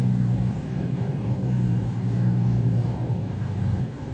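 Vehicle engine droning steadily, heard inside the cab while driving in traffic. The low hum dips briefly about a second in and eases off near the end.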